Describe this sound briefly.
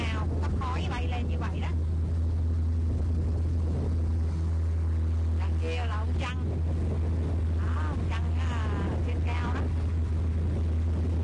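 Boat's outboard motor running steadily at speed, a loud, even low drone under way.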